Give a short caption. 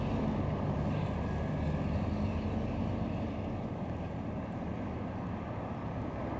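Motor vehicle driving: a steady rumble of engine and road noise, with the engine note rising and falling.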